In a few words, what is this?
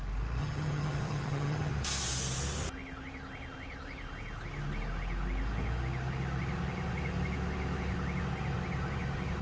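construction machinery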